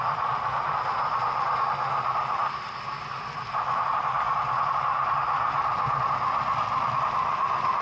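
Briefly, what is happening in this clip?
Model New York Central USRA 4-6-2 steam locomotive running along the layout track.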